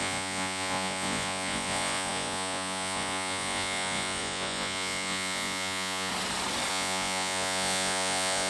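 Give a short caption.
Boston MedFlight medical helicopter running on the ground.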